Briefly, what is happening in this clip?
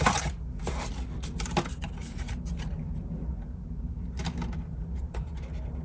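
Fingers rubbing and pressing a die-cut card box along its glued seams: scattered short paper rustles and scrapes.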